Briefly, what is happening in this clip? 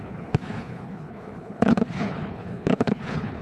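Daytime aerial fireworks by Senatore Fireworks going off.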